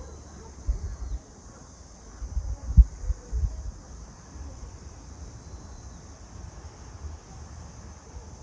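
Insects calling in a steady high-pitched drone, with a few short low thumps between about a half and three and a half seconds in.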